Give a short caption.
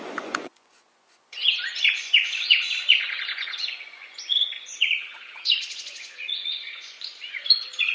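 ANFURIG HFD-600 white noise machine playing its 'Forest' sound through its speaker: recorded birdsong, many quick chirps and trills.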